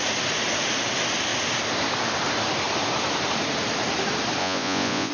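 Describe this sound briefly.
Shallow rocky mountain stream rushing and splashing over stones: a steady, even rush of water close to the microphone.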